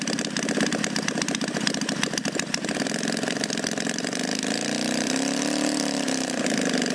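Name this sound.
motorcycle engine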